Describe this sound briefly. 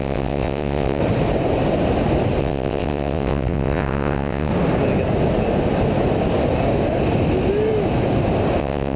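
Freefall wind rushing over a GoPro's microphone during a tandem skydive under a drogue chute: a loud, steady roar that does not let up.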